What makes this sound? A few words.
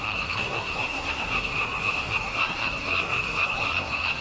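frogs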